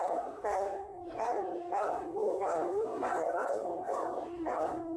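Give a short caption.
Rottweilers howling and yelping together in a long run of wavering, rising and falling calls broken by short sharp barks.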